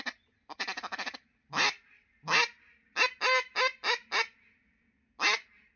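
3D-printed mallard duck call blown in a deep hen-mallard sequence: a long buzzy note, a shorter one, two single quacks, a quick run of five quacks, then two more quacks.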